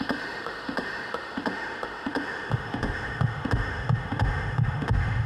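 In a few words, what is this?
ticking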